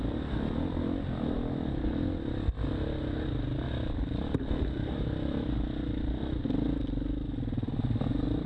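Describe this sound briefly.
Off-road enduro motorcycle running under way, its single-cylinder four-stroke note rising and falling as the throttle is worked.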